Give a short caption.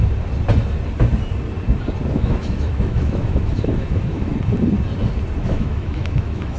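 Passenger train coach running along the track, heard from an open window: a steady low rumble of the wheels on the rails, with scattered sharp clicks.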